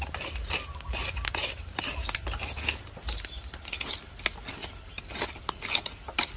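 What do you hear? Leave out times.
Charcoal fire crackling, with many irregular sharp snaps and pops, under a piece of dried wood being heated to bend it straight; a low steady rumble runs underneath.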